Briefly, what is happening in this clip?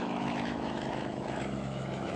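Pitts Model 12 aerobatic biplane's radial engine and propeller running at high power through aerobatic manoeuvres, the drone's pitch bending up and down as it changes attitude and speed.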